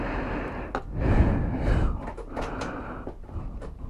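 Rustling and shuffling with a couple of sharp clicks, from the rider moving about and straining against the motorcycle, which will not roll because it is left in gear. No engine is running.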